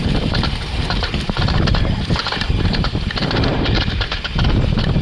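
Mountain bike riding down a rocky trail descent, with frequent sharp clatters and knocks as it bounces over stones, over a steady low rumble.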